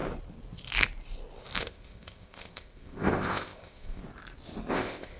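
Dry, brittle soap pieces crunching as hands squeeze and crumble a heap of crushed soap cubes and shavings: a series of irregular crunches, with a couple of sharp snaps in the middle.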